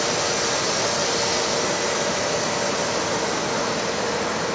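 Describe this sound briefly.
FS Tigre-class electric locomotive hauling a freight train slowly past.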